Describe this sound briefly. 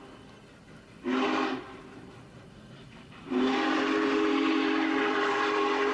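Steam locomotive chime whistle sounding several notes together.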